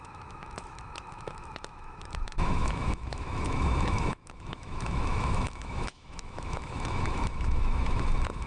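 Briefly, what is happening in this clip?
Campfire of scrap lumber crackling and popping with many sharp snaps.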